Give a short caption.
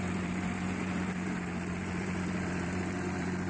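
Massey Ferguson 8450 tractor's diesel engine running steadily under load as it pulls a reversible mounted plough through the soil.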